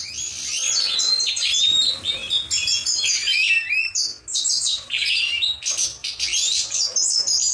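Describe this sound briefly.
Goldfinches chirping and twittering in a fast, dense stream of high notes.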